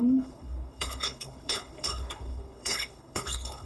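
Metal spoons scraping and clinking against glass plates as people eat, in a run of short, sharp clinks and scrapes from about a second in. It opens with a short rising hum from a voice.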